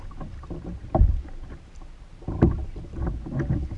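Choppy water slapping against a plastic fishing kayak's hull, with irregular loud thumps about every second or so and wind gusting on the microphone.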